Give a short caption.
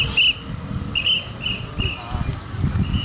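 Low engine and road rumble of a vehicle moving slowly through street traffic.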